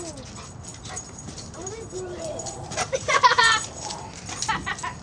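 A dog whining in short rising-and-falling whines, with a louder high yelp about three seconds in, eager for a fishing lure dangled on a line.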